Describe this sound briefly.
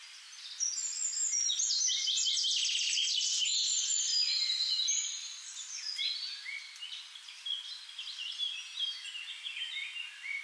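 Songbirds chirping and trilling, faint and thin, with no low sound beneath.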